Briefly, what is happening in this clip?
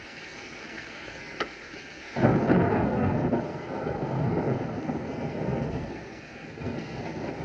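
Thunder over steady rain.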